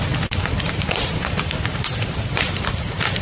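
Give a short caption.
Wood fire in a fireplace crackling, with irregular sharp pops and snaps over a low, steady rumble of the flames.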